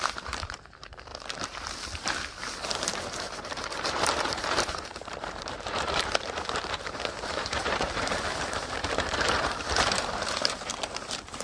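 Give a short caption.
Plastic bag of lawn soil crinkling and rustling in irregular bursts as a labrador puppy pushes its head into it and roots in the soil.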